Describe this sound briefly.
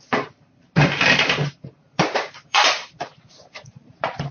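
Packaging rustling and crinkling as a sealed hockey card box is unwrapped and its tin opened by hand: irregular short crackles.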